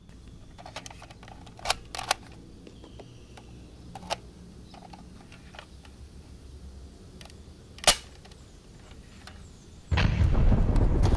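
A few sharp plastic clicks and snaps from handling a toy grenade launcher, the loudest about seven and a half seconds in. About nine and a half seconds in comes a sudden loud explosion that keeps rumbling.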